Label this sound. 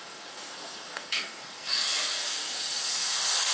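hot pan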